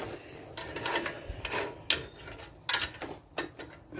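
Light metal clicks and scrapes as a spring clip is worked into place on a Ford Expedition front brake, with several separate clicks in the second half.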